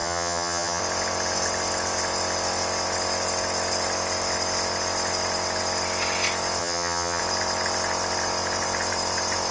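A small motor-driven machine running steadily: a continuous hum with a hiss above it, unchanging throughout. One short click about six seconds in.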